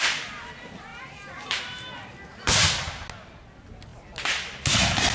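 Black-powder muskets firing: five separate reports with short echoing tails, the loudest about two and a half seconds in, the last a ragged volley lasting most of a second.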